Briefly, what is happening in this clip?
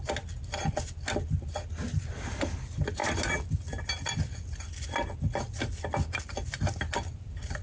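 Irregular light clicks, taps and rubbing as gloved hands thread the oil filter housing bolts in by hand, metal parts knocking lightly against the housing and engine block.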